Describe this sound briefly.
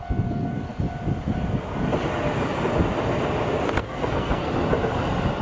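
Kintetsu electric train approaching and passing close by.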